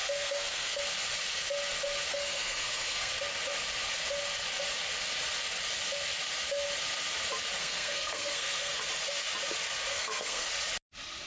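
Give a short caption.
Potatoes frying in a pan over a wood fire: a steady sizzling hiss with small scattered pops.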